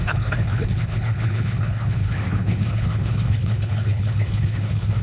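Engine of a stripped-down 1957 Chevrolet pickup running with a steady low note as the bare-chassis truck drives off under its own power.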